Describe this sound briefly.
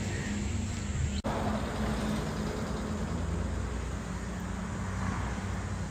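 Superbike engines running steadily, a low continuous engine note, with birds calling now and then.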